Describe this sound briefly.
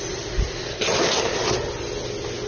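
Bubble wrap and plastic packaging crinkling and rustling in four bursts as a knife is unwrapped.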